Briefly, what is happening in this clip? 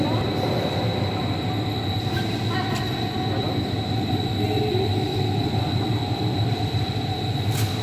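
A drum coffee roaster running with a steady mechanical rumble and hum and a thin, constant high whine.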